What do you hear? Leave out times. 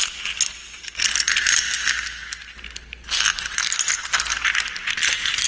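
Sparse percussion score: clusters of clattering rattles and small metallic jingles.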